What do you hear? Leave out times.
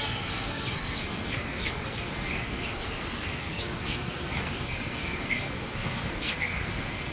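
Forest ambience.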